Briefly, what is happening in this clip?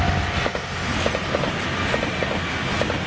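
JR Shikoku 2000-series diesel railcar passing close, its engine running under a stream of wheel clacks over the rail joints.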